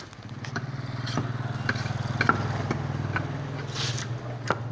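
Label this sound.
engine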